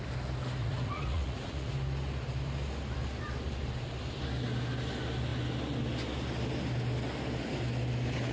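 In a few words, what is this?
motorboat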